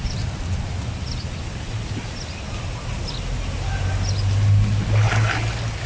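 Water sloshing and splashing as men wade through a pond, with a louder splash about five seconds in, over a low steady hum.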